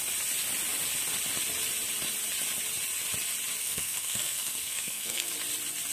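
Shallots, garlic and curry leaves sizzling in hot oil in a nonstick pan, a steady hiss, with a few light taps of a silicone spatula as it stirs.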